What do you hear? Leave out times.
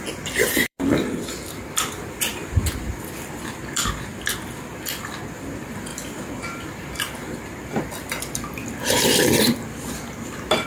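Eating at the table: wooden chopsticks and a wooden spoon clicking and tapping against ceramic bowls and a plate, with three louder slurps of seaweed soup spread through.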